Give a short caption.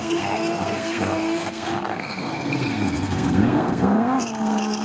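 Toyota Hilux's Nissan RB20 straight-six held at high revs in a burnout, the rear tyres spinning and squealing.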